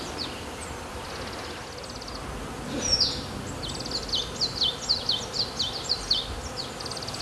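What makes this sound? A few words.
bird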